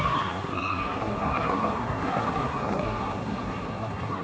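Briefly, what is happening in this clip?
Town-street ambience: a steady hum of traffic.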